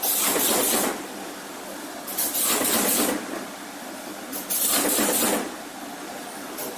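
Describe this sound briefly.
Cardboard partition assembly machine running in a steady cycle.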